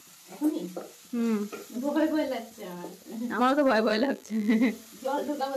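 A woman talking in Bengali, speaking in short phrases with brief pauses.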